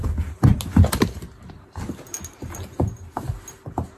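A dog clambering onto a seated person: irregular thumps, scuffles and knocks of paws and body, the sharpest knock about half a second in.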